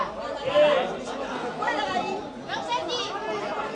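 Several people's voices talking and calling over one another, a jumble of chatter with no clear words.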